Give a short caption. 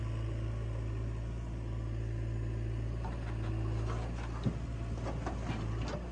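Diesel engine of a backhoe loader running steadily while its bucket tips soil and clods into a steel tractor trolley, the clods knocking against the trolley several times.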